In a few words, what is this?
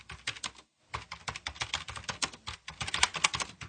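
typing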